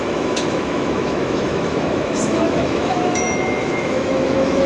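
R143 subway car running on elevated track past a station platform, heard from inside the car: a steady rumble with faint squealing tones that glide slowly in pitch in the second half, and a thin high ring starting past the middle.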